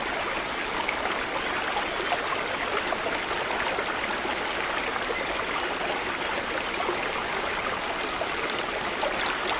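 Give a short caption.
Mountain river flowing, a steady, even rush of water.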